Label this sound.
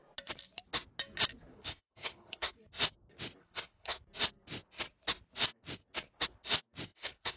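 bottles and whistle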